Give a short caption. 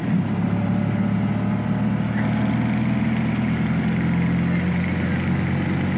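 Auto-rickshaw's small engine running, heard from inside the open passenger cab. Its pitch drops and climbs back several times as the rickshaw slows and picks up speed again.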